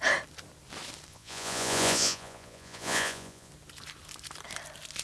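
A woman crying: a short sob near the start, a long breathy sob swelling and fading about two seconds in, and another sob about three seconds in, followed by faint rustling.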